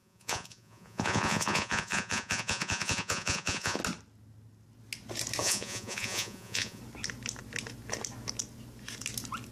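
Plastic crinkling and crackling as hands taped and wrapped in plastic grip and squeeze a plastic glue bottle. There is a dense run of crackles for about three seconds, a short pause, then scattered crackles.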